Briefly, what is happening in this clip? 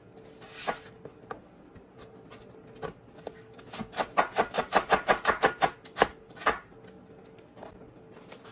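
Chef's knife dicing tomato and green bell pepper on a plastic cutting board.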